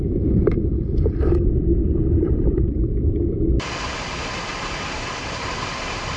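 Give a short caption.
River water, heard as a loud, muffled low rush with scattered clicks and knocks.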